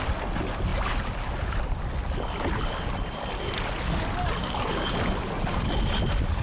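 Wind buffeting the microphone over choppy sea water splashing and lapping close by, as from a kayak being paddled.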